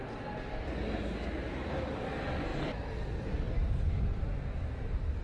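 A steady low rumble under indistinct voices, swelling louder a little past halfway.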